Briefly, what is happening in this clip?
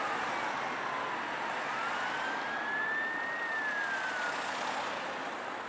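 Fire and rescue vehicle sirens.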